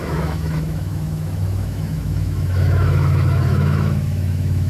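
A motor running with a steady low hum that swells louder for a second or so near the middle.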